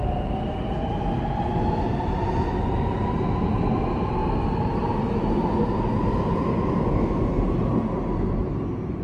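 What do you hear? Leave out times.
Alstom Metropolis metro train pulling away from the platform.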